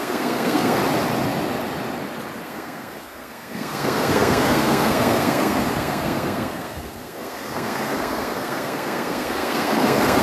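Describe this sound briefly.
Small sea waves breaking and washing up onto a sandy beach.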